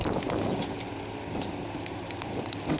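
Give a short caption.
Gusty wind buffeting the microphone.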